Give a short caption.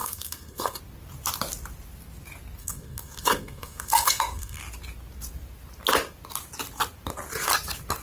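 Glossy slime being squished, poked and stretched by hand in a glass bowl, with clay worked into it, giving irregular runs of sticky crackles and clicks.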